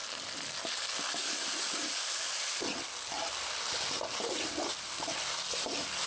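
Chopped onion, garlic, chillies and spices sizzling in oil in a metal kadai, stirred with a perforated metal ladle. From about two and a half seconds in, the ladle scrapes and knocks repeatedly against the pan over a steady sizzle.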